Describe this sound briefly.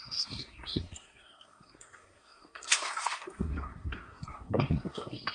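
Small birds chirping intermittently.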